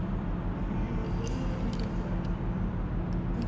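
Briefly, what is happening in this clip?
Steady low mechanical hum with constant low tones, with several light metallic clicks scattered through it as rope-access hardware (carabiners, descender) is handled on the rope.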